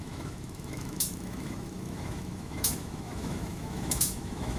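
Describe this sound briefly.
A KAI CC 206 diesel-electric locomotive and loaded hopper wagons crawling past over a steel girder bridge.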